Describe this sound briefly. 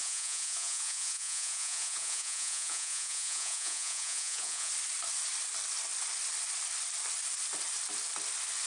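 Chopped white onion frying in hot corn oil with cumin and fennel seeds and garlic-ginger paste, stirred with a wooden spoon in a non-stick pan. A steady, high sizzle, with scattered light knocks and scrapes of the spoon against the pan.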